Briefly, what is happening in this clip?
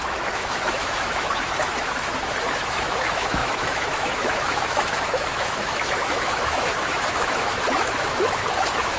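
A gentle stream running over rocks: a steady, even rush of water with fine trickling detail.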